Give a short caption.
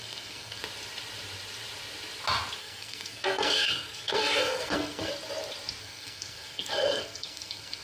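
Julienned carrots and almonds sizzling steadily in hot oil in an aluminium pot. A metal slotted spoon stirs and scrapes through them several times, lifting the fried carrots out of the oil.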